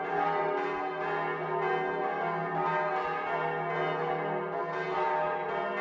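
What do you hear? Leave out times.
Several large church bells, including a 16th-century E-flat bourdon, swinging and ringing together in a full peal. Their strikes overlap continuously over a steady deep hum.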